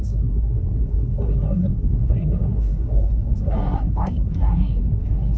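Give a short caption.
Steady low rumble of road and engine noise inside a moving car's cabin, with indistinct voices talking now and then over it.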